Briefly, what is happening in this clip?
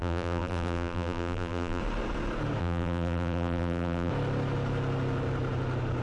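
Motorcycle engine running under way with heavy wind and road rush.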